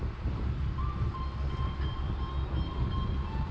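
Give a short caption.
Motorboat under way: a low, uneven rumble of the engine and wind buffeting the microphone, with a faint thin whine that drifts slightly in pitch.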